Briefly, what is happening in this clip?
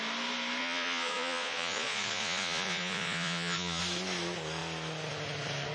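Rally car engine at high revs, its pitch rising and falling through gear changes and lifts.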